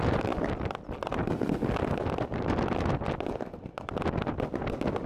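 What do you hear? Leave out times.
Fireworks display.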